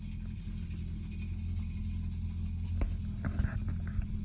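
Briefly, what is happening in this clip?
Yamaha FX Cruiser SVHO jet ski's supercharged four-cylinder engine idling steadily on its trailer, running for a freshwater flush.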